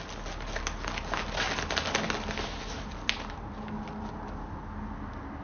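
Sego gele headwrap fabric rustling and crinkling in quick crackles as hands tuck and pat it into place at the back of the head. It stops with a last sharp crinkle about three seconds in, leaving only a faint low hum.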